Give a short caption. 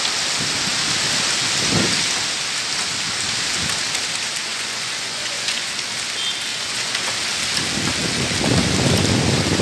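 Heavy rain mixed with hail pelting down steadily on a road and on vehicles.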